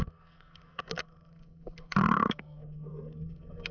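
Water sloshing and gurgling against a camera held at the surface, with a sharp knock just after the start, a few clicks about a second in, and a loud half-second rush of water about two seconds in as the camera goes under. A steady low hum follows.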